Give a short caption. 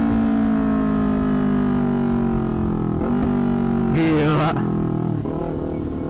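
Kawasaki Ninja 250 parallel-twin engine running through a very loud custom can exhaust.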